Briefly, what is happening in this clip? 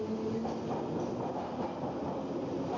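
London Underground tube train running through the station: a steady loud rumble and rail clatter.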